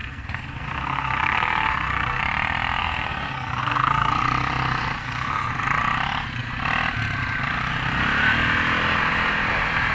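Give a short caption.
Yamaha Grizzly 550 ATV's single-cylinder four-stroke engine running under load on a trail ride, its pitch rising and falling with the throttle. A higher whine climbs and drops with it as the quad speeds up.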